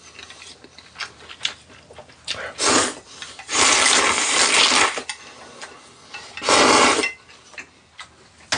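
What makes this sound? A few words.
noodle slurping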